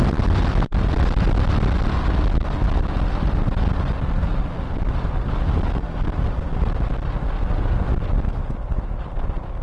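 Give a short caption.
Honda CBR125R's single-cylinder engine under way, heavily covered by wind noise on the camera microphone at road speed.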